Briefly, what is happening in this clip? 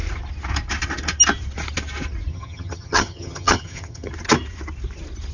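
OOX metal folding griddle stand being taken down: sharp clicks and knocks of its legs and shelf panels folding and latching.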